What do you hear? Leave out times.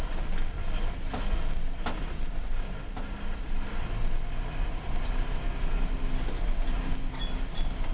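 Mercedes-Benz Unimog engine and drivetrain droning steadily while driving, heard from inside the cab, with a few sharp knocks and rattles from the cab over the rough track.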